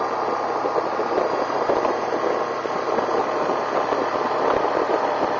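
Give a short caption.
Yamaha Kodiak 450 ATV's single-cylinder engine running steadily under way, with tyre noise on a gravel road.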